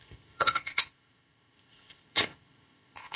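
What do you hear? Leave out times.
Clear hard-plastic case being opened and handled: a few sharp plastic clicks and clacks.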